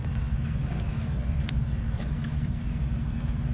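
Light handling noise from small plastic micro-drone parts being fitted together by hand: a few faint clicks and rustles, the sharpest about halfway through, over a steady low hum.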